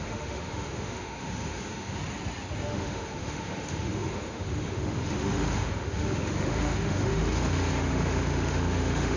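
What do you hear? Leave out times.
Drift kart running and sliding around a slick track, heard from the driver's seat.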